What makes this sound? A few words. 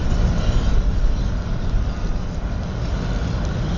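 steam locomotive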